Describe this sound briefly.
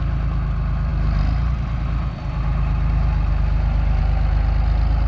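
John Deere 8120 tractor's six-cylinder diesel engine running steadily while pulling a large square baler, growing louder as the tractor comes close.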